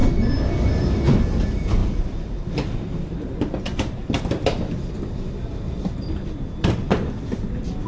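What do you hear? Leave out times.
Paris Métro MP14 train standing at a platform with a low rumble.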